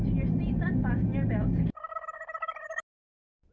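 Airliner cabin announcement over the steady low drone of the engines, breaking off about one and a half seconds in. A steady tone follows for about a second and stops abruptly, and a short rising glide comes right at the end.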